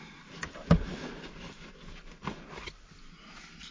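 Handling noise while rummaging through a backpack: rustling and small clicks, with a sharp knock about a second in and a lighter one about two and a half seconds in.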